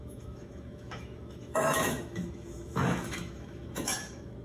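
A spatula knocking and scraping against stainless steel mixing bowls: four sharp metallic clanks, each ringing briefly, as sugar and butter are scraped into a stand mixer's steel bowl.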